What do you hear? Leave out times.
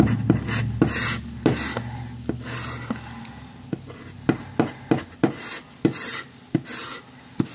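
Plastic scratcher tool scraping the coating off a paper scratch-off lottery ticket in short quick strokes, in clusters with pauses between strips.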